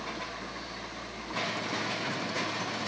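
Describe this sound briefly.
TYM compact tractor running under load with its rear rotary tiller churning through hard, dry clay on a ditch bank, a loud mechanical rumble and rattle.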